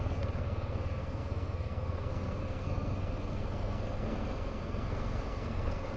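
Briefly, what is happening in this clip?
Dual-sport motorcycle engine running steadily while riding along a dirt track, heard close up from the rider's helmet camera.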